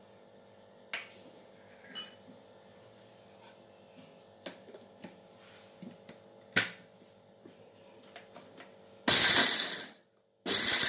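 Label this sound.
mixer grinder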